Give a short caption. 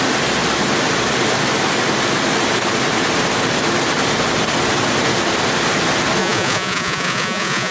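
Torrential rain pouring down as a steady, dense rushing noise.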